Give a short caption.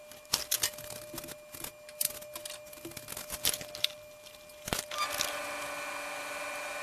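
Knocks and clicks of pallet-wood birdhouse panels and bar clamps being handled during a glue-up, scattered throughout.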